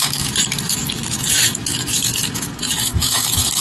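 Plastic wrapping rustling and wooden garden stakes clicking and knocking lightly together as a bundle of stakes is unwrapped and handled. The sounds are faint, with scattered short clicks.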